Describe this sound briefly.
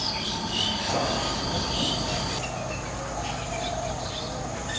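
Ambient outdoor sound.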